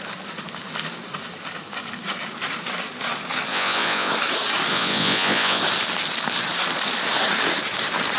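Footsteps crunching and rustling through dry fallen leaves, quieter for the first few seconds, then louder, with one sharp crack near the end.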